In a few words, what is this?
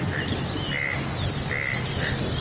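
frog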